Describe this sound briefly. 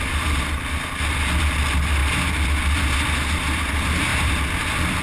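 KTM 400 EXC single-cylinder four-stroke enduro engine running under load while riding off-road.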